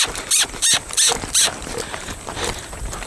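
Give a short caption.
A horse loping on soft arena dirt.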